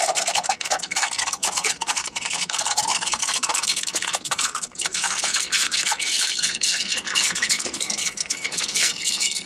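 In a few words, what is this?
scissors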